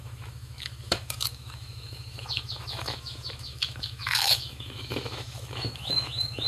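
A crisp Indonesian cracker (kerupuk) bitten with a loud crunch about four seconds in, amid softer chewing. There is a sharp click about half a second in, and quick runs of high falling chirps midway and near the end, over a steady low hum.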